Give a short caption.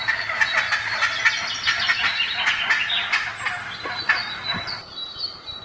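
Turkeys gobbling over and over, fast rattling calls from several birds overlapping.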